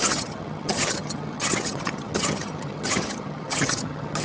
Sound effects > Natural elements and explosions
Experiment in which the spines of a cactus are scraped on the street.